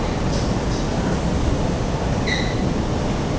Lonely hospital corridor with patients chiming for help, Houston, Texas
Roaming the hallways of Memorial Hermann Hospital after midnight, encountering lone walkers supported by I.V. rigs; doctors and nurses wheeling gurneys along, patients chime for their nurses from their rooms. Elevator doors opening/closing, people talking, shoes squeaking, A/C blowing.
Tascam DR100 MK-2 internal cardioids